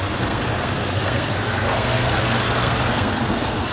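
Street traffic noise: a steady rumble of vehicle engines with a low hum underneath, and people's voices mixed in.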